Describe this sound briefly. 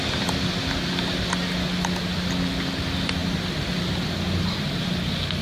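Steady background hiss with a faint low hum, broken by a few light clicks as the red leads of a solar charge controller are handled and plugged into a battery.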